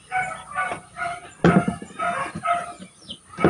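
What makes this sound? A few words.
dog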